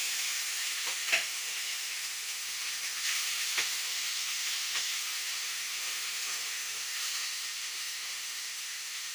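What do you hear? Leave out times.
Chopped onions, tomatoes and green chillies sizzling in hot oil and cumin in a metal kadai.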